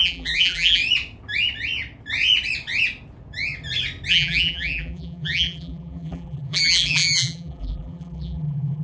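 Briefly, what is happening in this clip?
Pet cockatiels and another small parrot calling.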